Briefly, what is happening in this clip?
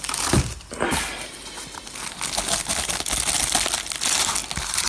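Plastic packing tape and wrapping crinkling and tearing as a cardboard box is pulled open, with cardboard flaps scraping.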